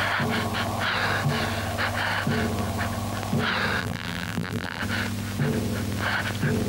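A person breathing hard in short gasps, about one a second, over a steady low hum.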